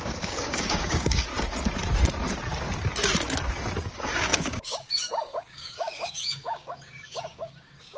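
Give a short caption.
Rough, noisy ambience around a herd of shaggy camels in snow, full of short crunches and knocks.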